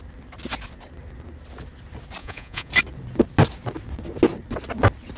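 Hand wrench clicking and clinking on the metal manifold nuts and studs of an Austin-Healey Sprite's engine as the 1/4-inch Whitworth nuts are worked loose. About five sharp, irregular clinks, the loudest a little past the middle.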